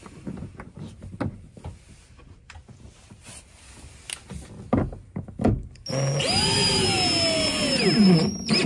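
A few clicks and knocks as a metal bracket is worked into place, then a DeWalt cordless drill/driver runs for about two and a half seconds driving a bolt back into the headliner mount. Its motor whine is steady and then drops in pitch just before it stops.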